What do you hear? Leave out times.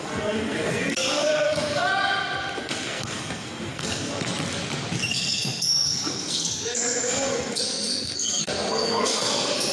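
Basketball game sound in a large gym: a ball bouncing on the hardwood floor, with players' voices calling out and echoing in the hall.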